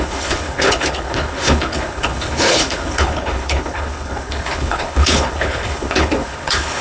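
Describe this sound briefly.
Small screws and a screwdriver being handled and fitted into a NAS's sheet-steel drive cage by hand: scattered light metallic clicks and knocks, with one louder clunk-scrape late on.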